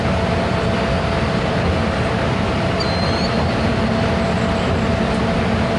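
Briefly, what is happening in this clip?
Steady hum of a moored lake freighter's machinery running.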